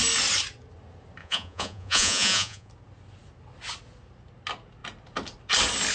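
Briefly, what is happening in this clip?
A cordless driver with a socket extension spinning out the bolts of a Honda ADV350's drivetrain cover in three short bursts, with sharp clinks of tools and bolts in between.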